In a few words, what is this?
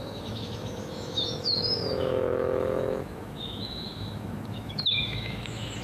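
birds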